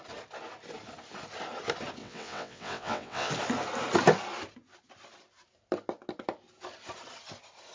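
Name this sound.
packaging insert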